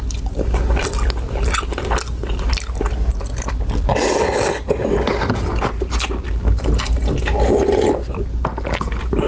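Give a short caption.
Close-miked eating of instant noodles in broth: wet chewing and mouth clicks.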